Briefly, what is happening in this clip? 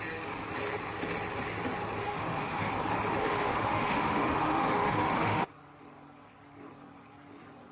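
Hand-held immersion blender running in a beaker, puréeing chopped green herbs and liquid into a smooth sauce. It grows steadily louder.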